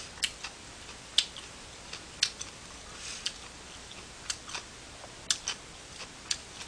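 Irregular sharp clicks and ticks, roughly one or two a second, over a steady low hiss, with a brief soft rush of noise about three seconds in.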